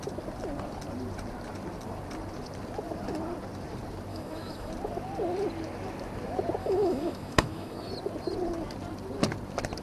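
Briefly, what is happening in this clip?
Pigeons cooing repeatedly, low throaty calls rising and falling in pitch.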